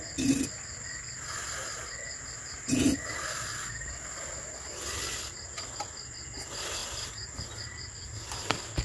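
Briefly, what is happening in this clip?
Crickets chirping steadily in a fast, even high-pitched trill.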